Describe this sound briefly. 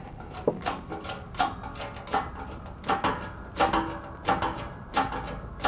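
Hand-pumped hydraulic shop press being worked to press a new bearing race into a truck wheel hub.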